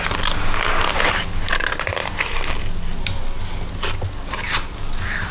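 A toddler handling and mouthing a paper greeting card: scattered soft crackles and clicks of card against hands and mouth, with a short flurry about one and a half seconds in.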